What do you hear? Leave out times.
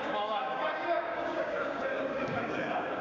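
Men's voices calling and talking across an indoor five-a-side football pitch, in a hall that echoes. A few sharp thuds of the football being kicked stand out.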